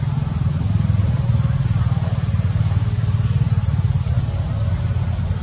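Steady low rumble under an even, constant hiss, with no distinct event.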